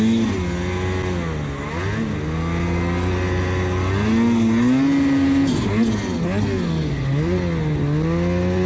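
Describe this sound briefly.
Snowmobile engine revving up and down while riding through deep powder snow.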